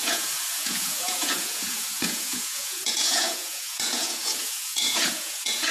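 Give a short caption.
Onions and powdered spices sizzling in hot oil in a metal kadai, stirred and scraped around the pan with a metal spatula in quick, irregular strokes: the masala is being fried.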